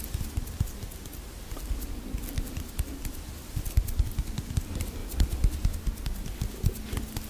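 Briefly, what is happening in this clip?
Hand sounds: hands rubbing and pressing together, making a steady stream of quick, irregular soft clicks and taps.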